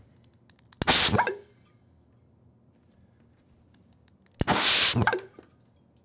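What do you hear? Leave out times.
Isopropyl alcohol vapour igniting inside a glass jam jar with a hole in its lid: three loud whooshing bursts.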